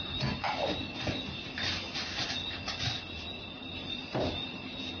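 Light clicks and knocks of small kitchen containers and utensils being picked up and set down, several spaced out, the sharpest just after the start and about four seconds in.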